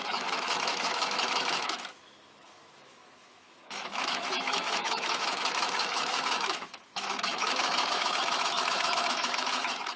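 Electric domestic sewing machine stitching a curved seam in three spells: it stops about one and a half seconds in for nearly two seconds, then runs again with only a brief break about three seconds later.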